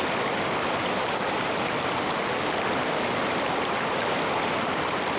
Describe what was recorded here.
Brook sound, Very Hot weather, Standing water in the middle position, Zoom H2n MS+XY